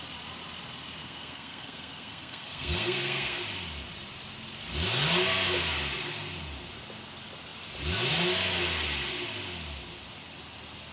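2023 Honda Ridgeline's 3.5-litre naturally aspirated V6 idling through its dual exhaust and revved three times, each rev rising and falling back to idle, a couple of seconds apart.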